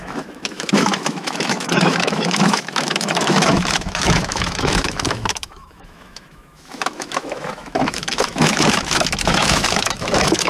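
Plastic bags full of empty plastic bottles crinkling and rattling as they are lifted and packed into a minivan's cargo area. There are two spells of handling, with a brief lull about six seconds in.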